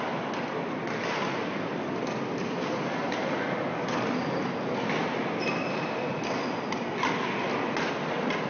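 Badminton rackets striking shuttlecocks across a large sports hall: sharp pops one after another over a steady background of hall noise. The loudest pop, about eight seconds in, is a shot struck close by.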